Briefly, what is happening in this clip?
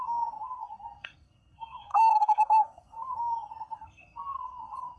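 Zebra dove (perkutut) cooing.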